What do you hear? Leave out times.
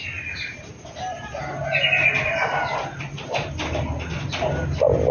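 Spotted dove (tekukur) cooing.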